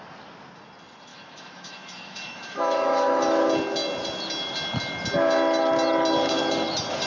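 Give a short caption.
Long Island Rail Road diesel train's horn sounding the grade-crossing signal: long, long, short, long, the pattern a train blows on approach to a road crossing.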